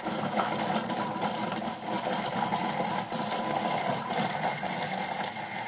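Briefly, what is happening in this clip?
Thermomix food processor's blade grinding chunks of stale bread into breadcrumbs.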